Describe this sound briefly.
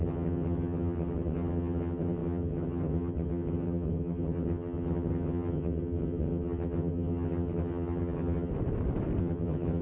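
Loud, steady wind rush on the microphone from the airflow of a paraglider in flight, mostly low and rumbling.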